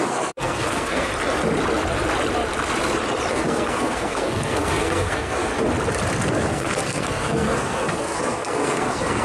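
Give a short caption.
Water splashing and lapping around a small rowboat on a river.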